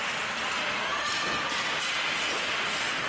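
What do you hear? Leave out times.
Steady noisy din of an indoor ice rink during a hockey game: skates scraping and cutting the ice.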